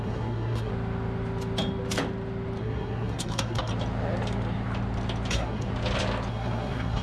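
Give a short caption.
Heavy tow truck's engine idling steadily, with intermittent metallic clinks and rattles of tie-down hardware, hooks and chains on the steel flatbed deck.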